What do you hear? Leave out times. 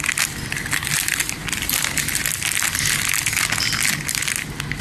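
Thin plastic bag crinkling and rustling in quick, sharp crackles as pork cracklings are shaken out of it.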